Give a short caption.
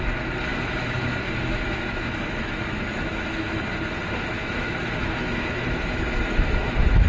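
San Francisco cable car climbing the hill toward the listener on its rails, a continuous rumble and whir with steady high tones, broken by a few clunks.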